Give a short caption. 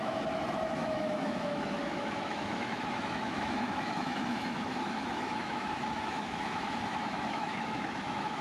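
Train running through a station at speed.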